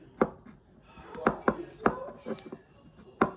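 A kitchen knife slicing a cucumber into rounds, with about six sharp, irregularly spaced knocks as the blade cuts through and strikes the countertop.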